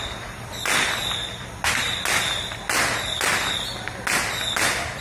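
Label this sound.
fireworks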